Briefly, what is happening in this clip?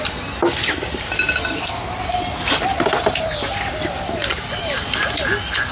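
Eating at a table: chopsticks clicking against porcelain bowls, with chewing and faint low murmurs, a few sharp clicks standing out. A steady high thin tone runs underneath.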